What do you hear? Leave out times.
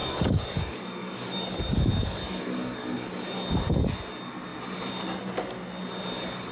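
Dyson V8 Absolute cordless stick vacuum running steadily with a thin high whine over its rushing noise, broken by about five dull knocks spread through.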